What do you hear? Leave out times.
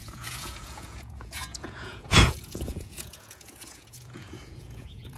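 Scattered light clicks and clinks of hand tools being handled.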